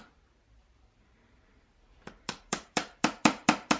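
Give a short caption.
A plastic digging tool chipping at the plaster block of an excavation-kit pyramid.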